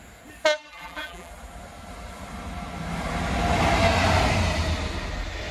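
Class 66 diesel locomotive sounding two short horn blasts about half a second in, the first the louder, then passing close by, its engine and wheels swelling to loudest around three and a half seconds in and easing off.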